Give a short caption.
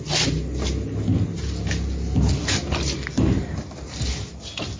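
A cloth and hands wiping down a car's body panels: irregular light knocks and thumps against the metal over a low rubbing noise.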